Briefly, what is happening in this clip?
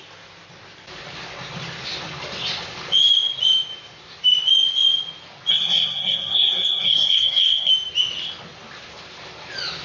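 Senegal parrot calling.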